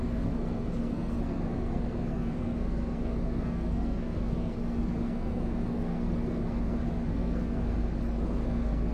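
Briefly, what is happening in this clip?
Scania K230UB city bus's five-cylinder diesel engine idling steadily while the bus stands at a stop, heard from inside the passenger cabin as an even hum.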